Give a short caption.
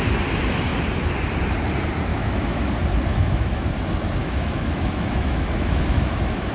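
Ocean surf breaking on a rocky lava shoreline: a continuous rushing wash that swells each time a wave breaks, with a deep wind rumble on the microphone.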